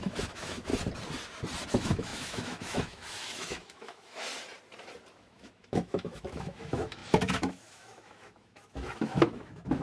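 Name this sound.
styrofoam packing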